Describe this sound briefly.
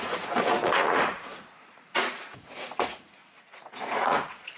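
Wooden 2x4 boards knocking together and thudding onto a stack as they are handled and set down, a long run of sharp knocks and clattering rattles with short pauses.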